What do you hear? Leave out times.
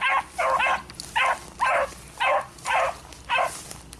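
A small pack of beagles baying as they run a track, in long runs of short, quickly repeated barks.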